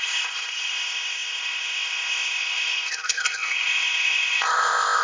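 KitchenAid Artisan stand mixer's motor running with a steady whine as it beats egg white bread batter after the dry ingredients have gone in.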